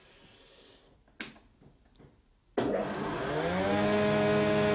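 A single knock, then about three seconds in a spindle moulder is switched on: its motor and cutter block start suddenly and run up to speed with a rising whine that levels off into a steady hum.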